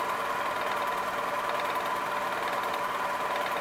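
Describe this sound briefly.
Vertical milling machine running.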